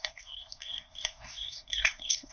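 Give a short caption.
A metal knife and a wooden chopstick cutting into a sauce-glazed sea cucumber stuffed with minced shrimp and beef, making a string of small sticky, crunchy cutting and clicking sounds.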